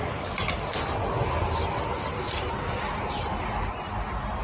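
A few sharp clicks and light rustling from handling a small plastic plant pot and working a geranium into the compost of a wooden planter, over a steady low background noise.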